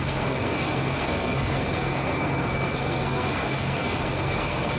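Handheld whiteboard eraser rubbed across a whiteboard in faint repeated strokes, wiping off marker writing. A thin steady high whine runs underneath.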